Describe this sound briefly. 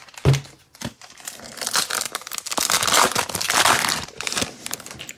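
The wrapper of a 2021 Topps Holiday baseball card pack being torn open and crinkled, in several short rustling tears.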